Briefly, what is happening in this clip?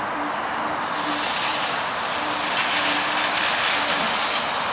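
Flexity Outlook streetcar running around a tight loop curve, with an on-and-off electric hum over the rolling noise.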